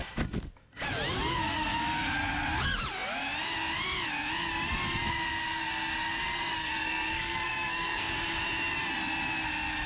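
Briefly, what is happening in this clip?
GEPRC CineLog35 FPV quadcopter's motors and propellers whining, heard from its onboard GoPro, the pitch wavering up and down with throttle.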